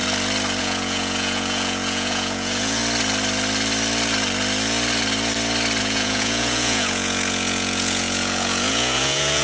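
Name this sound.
pole saw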